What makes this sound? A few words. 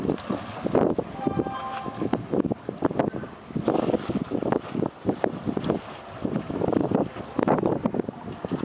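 boat engine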